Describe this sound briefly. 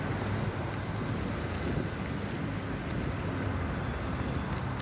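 Steady city street traffic noise: a continuous rumble of passing vehicles.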